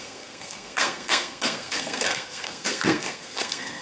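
A cat at play making a series of sharp, irregular clicks and knocks, starting about a second in.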